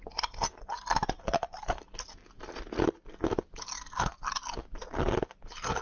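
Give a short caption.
Ice cubes being bitten and chewed close to a lapel microphone.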